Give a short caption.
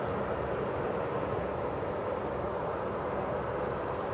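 Murasame-class destroyer passing close by at speed: a steady machinery hum mixed with the rush of its bow wave and wake along the hull.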